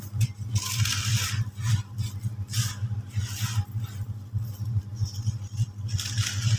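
Dry, dusty cement chunks being crushed in the hands: crunching crackles and the hiss of fine grit pouring from the fingers, coming in several bursts, over a steady low hum.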